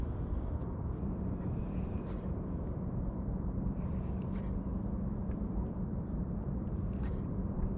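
Low rumble of wind on the microphone, with a steady motor hum coming in about a second in and a few faint clicks.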